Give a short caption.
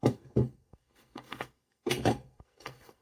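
Heavy steel G clamps being lifted off and knocked against a wooden work surface: about six separate clunks and knocks, with a hollow woody thud under the clink of metal.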